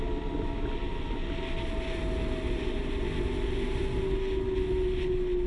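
Claas Axion 850 tractor's six-cylinder diesel running steadily under way on a continuously variable (Vario) transmission, a whining tone in its sound slowly dropping in pitch as the revs ease.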